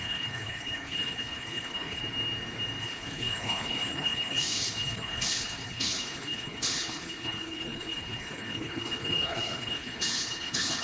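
Large lathe running, with a boring tool taking the final cut in the bore of a metal draw-mould pressure pad: a steady machine hum under a constant high-pitched whine, and short hissing bursts in clusters near the middle and near the end.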